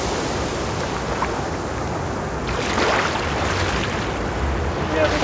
Rockaway Beach Gentle Waves
Recording along the rockaway beach coast. Gentle waves rocking against the stone partitions.
beach, Gentle, islet, ocean, rocks, sand, sea, seaside, wave, waves